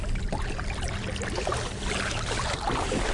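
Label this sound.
kayak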